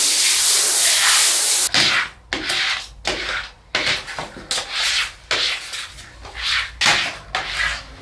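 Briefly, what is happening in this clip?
Small stiff-bristled hand brush scrubbing a wet ceramic tile floor, quick repeated scratchy strokes.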